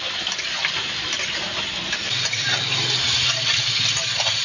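Sliced onions sizzling in hot oil in a steel kadhai, with a metal spatula scraping and tapping the pan as they are stirred. A low steady hum comes in about two seconds in.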